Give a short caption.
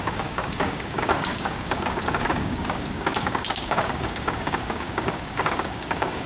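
Heavy rain falling steadily.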